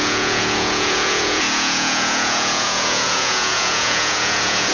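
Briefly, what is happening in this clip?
Supercharged engine of a modified pulling tractor at full throttle, pulling the sled with a steady high-revving drone.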